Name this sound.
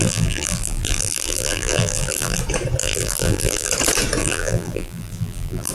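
plastic packaging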